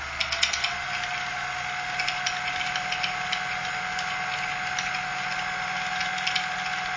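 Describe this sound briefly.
Kenmore 158.1040 sewing machine's motor running the bobbin winder, with the hand-wheel clutch loosened so only the winder turns.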